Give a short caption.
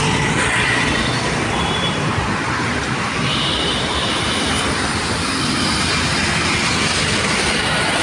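Road traffic on a city main road: a steady rush of engines and tyres.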